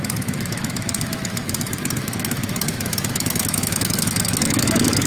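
Motorcycle engine running at low speed with a steady low rumble, swelling a little near the end.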